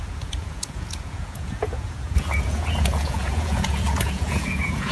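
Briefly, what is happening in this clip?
Wood fire crackling under a wide pan of beef broth at a rolling boil.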